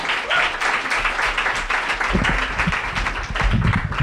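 Audience applauding, the clapping thinning toward the end, with low bumps in the second half.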